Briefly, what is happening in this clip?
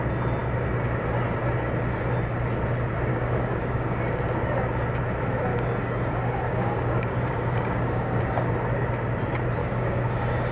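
A motor running steadily with a constant low drone and a noisy hiss above it, unchanging throughout.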